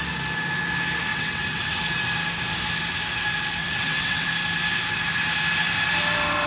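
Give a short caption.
Tracked rocket launcher on a Bradley-derived chassis (M270 MLRS) driving: steady engine and track noise with a high, even whine, changing character abruptly several times.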